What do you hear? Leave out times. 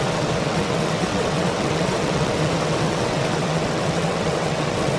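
Whitewater of river falls rushing steadily.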